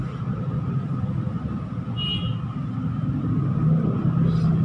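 Steady low rumble of background noise with a faint steady hum, and a short high tone about two seconds in.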